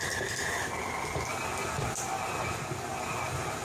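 Tilt-head stand mixer running, its motor whining steadily as it works chocolate chips into thick oatmeal cookie dough. The whine steps up a little in pitch about a second in, with a few light clicks.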